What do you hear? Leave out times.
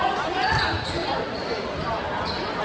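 A basketball bouncing on a hardwood gym court amid the voices of players and spectators, echoing in a large gymnasium.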